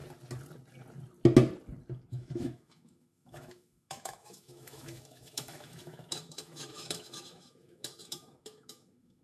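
Stainless steel pot knocking and clattering against a wire mesh strainer over a steel sink as boiled broccoli and cauliflower florets are tipped out to drain. The loudest knock comes about one and a half seconds in, followed by a run of small clinks.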